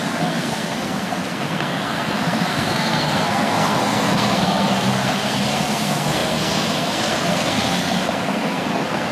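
Steady road traffic noise from cars and trucks on a busy road, slightly louder from about two and a half seconds in.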